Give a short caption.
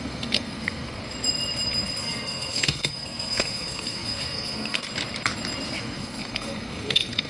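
Battery-powered toy domino train running over a hard surface: its small motor runs steadily while plastic domino tiles click and clatter.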